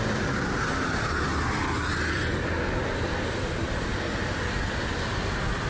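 Road traffic on a city street: cars driving past with a steady noise of engines and tyres, one vehicle swelling and fading about one to three seconds in.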